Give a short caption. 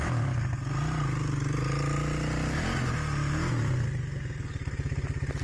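Dirt bike engine revving in repeated throttle bursts.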